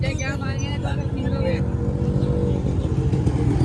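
Small motorcycle engine running with a fast, even firing pulse, its pitch creeping up in the second half as the bike moves off. Voices of people nearby over the first couple of seconds.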